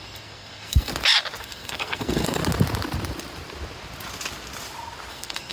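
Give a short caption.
Loud, steady, high-pitched insect drone in dry forest.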